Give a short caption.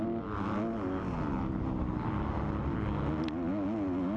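Dirt bike engine at race speed, its pitch rising and falling continually with the throttle, heard from a helmet-mounted camera with wind noise over the microphone.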